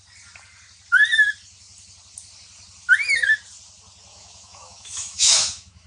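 Infant long-tailed macaque crying: three short, high whimpering calls a couple of seconds apart, each rising then falling in pitch, with a short breathy hiss just before the last one. The baby is being weaned and cries for its mother.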